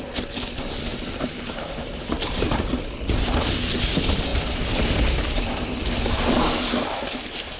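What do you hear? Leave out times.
Mountain bike tyres rolling over a trail covered in dry fallen leaves: a continuous crunching and crackling, with a low rumble underneath.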